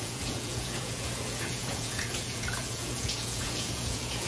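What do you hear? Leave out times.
Water running steadily from a tap, over a constant low hum, with a few faint light clicks.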